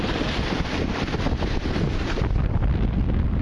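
Heavy wind buffeting the microphone aboard a Snipe dinghy sailing in a strong, gusty breeze, over water rushing past the hull. The hiss eases a little near the end.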